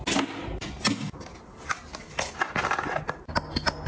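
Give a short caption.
Toiletry bottles and containers being handled and set down: a quick, irregular string of clicks, taps and knocks.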